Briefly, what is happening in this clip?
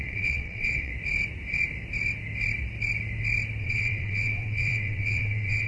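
Crickets chirping.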